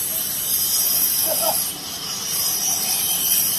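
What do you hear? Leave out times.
A large bandsaw runs and cuts through tree logs: the hissing rasp of the blade in the wood comes and goes with each cut, over the machine's steady hum.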